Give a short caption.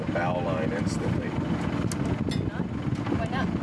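Sailboat's inboard diesel engine running steadily, with scattered sharp clicks and faint voices over it.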